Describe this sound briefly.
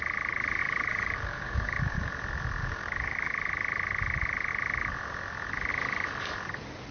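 European nightjar churring: a long, steady mechanical trill that runs on with a few brief pauses and switches now and then between a higher and a lower pitch.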